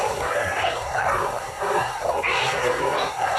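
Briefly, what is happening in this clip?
Young puppies, about two weeks old, whining and whimpering without pause: several high, wavering cries overlap, rising and falling in pitch.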